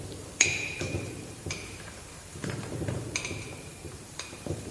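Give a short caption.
A spoon clinking and scraping against a china plate, with several short knocks, two of which ring briefly, over the soft stirring of a batter mixture in a plastic bowl.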